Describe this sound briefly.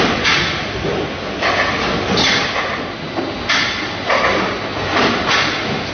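Cardboard boxes of peaches rolling and clattering along a skate-wheel roller conveyor and being knocked into place as they are stacked: irregular sharp knocks over a steady background hum.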